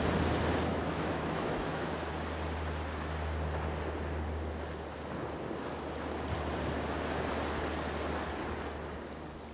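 Ocean surf washing and breaking around a wader, swelling and easing, with a low steady rumble underneath.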